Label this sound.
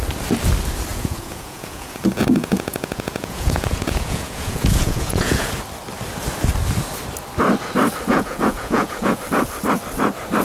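bee smoker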